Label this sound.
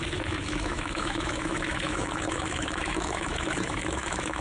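water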